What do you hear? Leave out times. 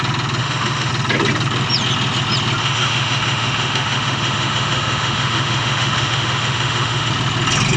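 John Deere 5310 tractor's three-cylinder diesel engine running steadily under load while driving a rotavator through soil.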